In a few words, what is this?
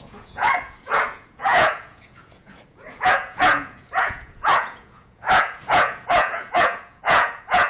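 dog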